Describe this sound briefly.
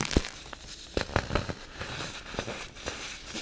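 Dry, molded baking soda being crushed and crumbled by hand: an uneven run of crunching and crackling with sharp snaps.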